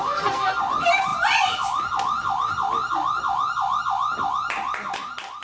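Emergency-vehicle siren in a fast yelp, its pitch rising and falling about three to four times a second, cut off suddenly about five and a half seconds in.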